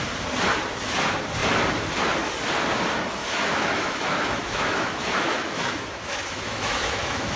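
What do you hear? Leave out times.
A high-pressure water jet demolishing the concrete edge of a road bridge (hydrodemolition): a loud, harsh hissing racket that pulses unevenly.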